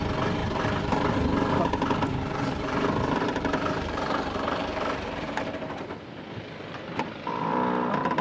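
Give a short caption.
Engines running, among them the diesel of a crawler bulldozer working just ahead on the dirt track.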